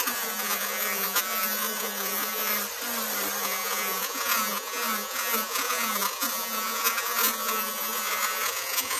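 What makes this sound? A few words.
angle grinder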